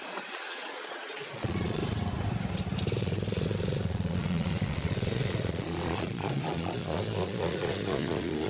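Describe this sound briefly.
125cc dirt bike engine running loud on the move, its note rising and falling with the throttle.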